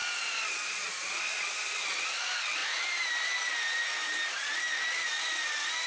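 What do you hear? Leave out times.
Harbor Freight 7-inch rotary (non-orbital) sander running with an 80-grit pad against drywall.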